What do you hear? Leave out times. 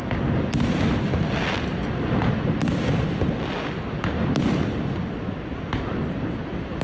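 Aerial firework shells bursting in a steady series.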